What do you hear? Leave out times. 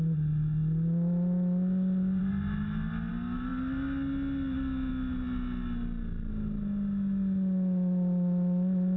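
Vehicle engine running hard through track corners.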